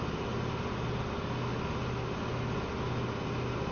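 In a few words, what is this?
air tool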